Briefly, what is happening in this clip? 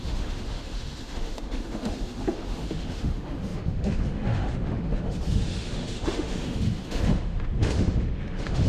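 Mountain bike riding fast down a rough dirt trail.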